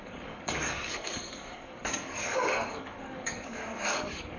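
Three sharp clinks or knocks, about a second and a half apart, each followed by a brief light rattle.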